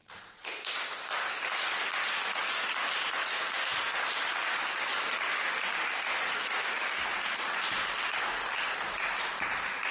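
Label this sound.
audience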